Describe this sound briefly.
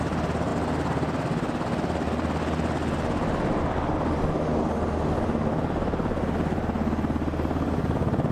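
A Super Puma-type helicopter flying past.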